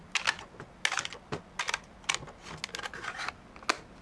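Irregular plastic clicks and taps as AA batteries are pressed into the spring contacts of an RC transmitter's battery holder and the plastic battery cover is fitted, with a sharp click just before the end.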